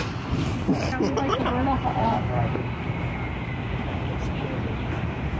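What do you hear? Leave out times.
Steady low hum of background noise.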